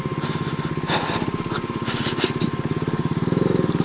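Street motorcycle's engine running steadily at low speed in second gear, with a few light clicks. The rider is holding second gear because he says first gear jams and slips.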